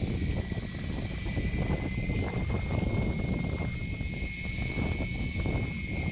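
Steady low rumble of a fishing boat's engine, with wind buffeting the microphone and a faint, thin high whine.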